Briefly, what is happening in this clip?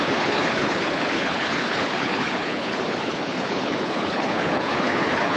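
Steady rushing of ocean surf breaking on a beach.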